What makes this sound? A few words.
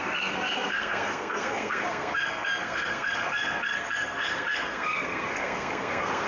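animal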